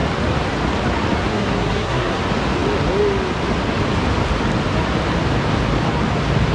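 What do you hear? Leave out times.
Floodwater rushing, a loud steady wash of water noise.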